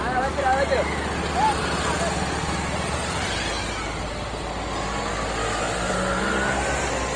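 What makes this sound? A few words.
motorcycle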